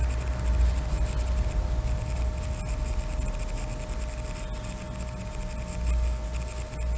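Room noise picked up by a microphone: a steady low rumble with a faint, constant two-note hum.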